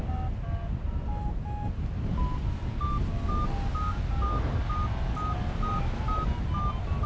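Paragliding variometer beeping in short, rapid tones, the pitch stepping up about two and a half seconds in and staying high, which signals the glider climbing in lift. Heavy wind rumble on the microphone underneath.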